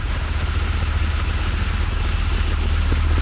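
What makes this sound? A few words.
engine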